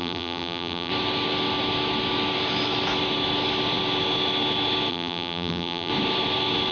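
Steady electrical hum with a faint high whine, and a single faint click about two and a half seconds in.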